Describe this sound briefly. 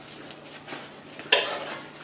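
Clear plastic bag crinkling around a loaf of bread, with scattered handling knocks.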